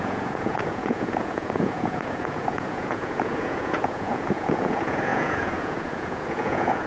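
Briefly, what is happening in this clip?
Motorcycle riding over a wet, muddy, rocky dirt trail: a steady rush of engine and tyre noise with frequent sharp clicks and ticks scattered through it.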